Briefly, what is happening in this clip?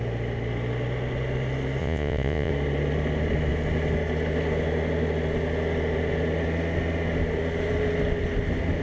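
Motorcycle engine heard from the rider's own bike, running under the rider.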